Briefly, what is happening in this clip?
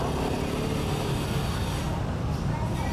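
Busy street traffic with motorbikes running and passing steadily.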